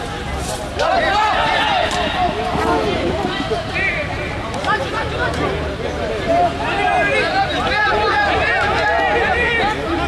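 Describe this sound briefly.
Several voices shouting and calling out over one another, with no words clear: players and sideline voices during rugby play.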